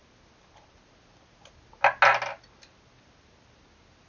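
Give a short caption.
Small plastic and metal RC shock parts clicking and tapping as they are handled and fitted together during a shock rebuild.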